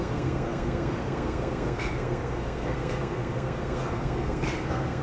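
Steady low mechanical hum of room background, with a few faint brief rustles or clicks.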